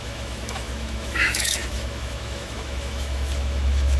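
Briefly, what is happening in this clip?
Socket wrench and extension clinking and scraping on metal now and then while working on the hub bolts, over a low rumble that grows louder.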